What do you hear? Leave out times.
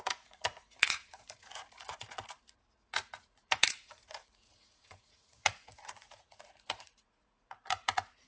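Small steel screws and a screwdriver clicking and clattering against a laptop's plastic bottom cover as the back-cover screws are taken out, with soft handling rustle between. There are about a dozen irregular sharp clicks, some in quick pairs.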